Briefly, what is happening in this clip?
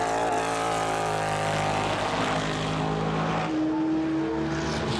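NASCAR Next Gen Chevrolet Camaro ZL1's naturally aspirated pushrod V8 running hard past the track, its pitch climbing and dropping several times as the revs rise and fall through the gears.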